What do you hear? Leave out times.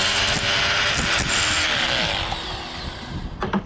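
Rotary hammer with a chisel bit chipping stucco off a pillar top.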